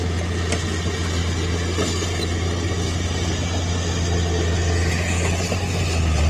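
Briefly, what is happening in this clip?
Heavy-equipment diesel engine running steadily at a low, even pitch.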